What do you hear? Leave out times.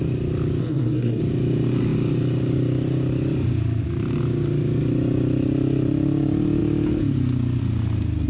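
Sport quad (ATV) engine running continuously through the whole stretch.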